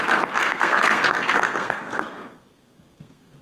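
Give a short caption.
Audience applauding.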